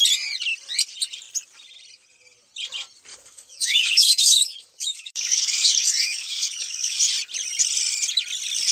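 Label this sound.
budgie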